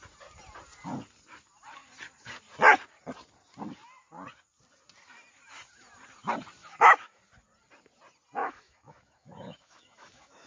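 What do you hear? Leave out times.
Dogs play-fighting and barking.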